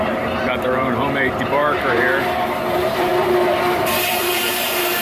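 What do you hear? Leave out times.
Large sawmill circle blade cutting through a red oak log as the carriage feeds it, a loud steady ringing whine of several tones over the rasp of the cut.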